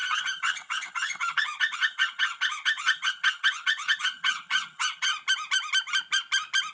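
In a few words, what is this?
eagle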